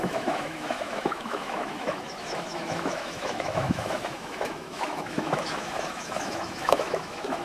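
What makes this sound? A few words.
moose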